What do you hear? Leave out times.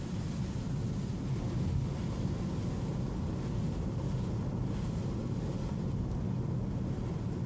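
Acura TSX driving on a snow-covered road, heard from inside the cabin: steady tyre and road noise over the engine hum.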